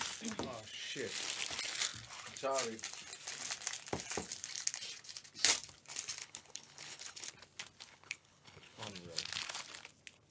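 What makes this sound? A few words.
card pack wrapper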